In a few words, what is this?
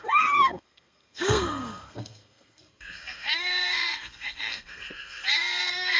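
goat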